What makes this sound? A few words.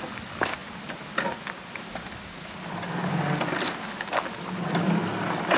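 footsteps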